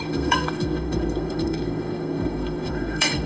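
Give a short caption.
Cutlery clinking against a plate a few times while eating.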